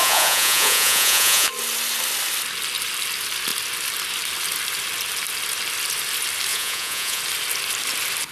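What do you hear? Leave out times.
Meat frying on a hot steel harrow-disc pan over a campfire: a steady sizzle with the wooden spatula scraping and knocking against the steel as the pieces are stirred.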